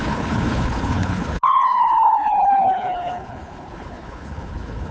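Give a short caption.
Street traffic noise with a vehicle engine running.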